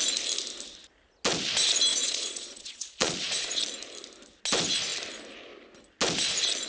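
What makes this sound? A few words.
gunshot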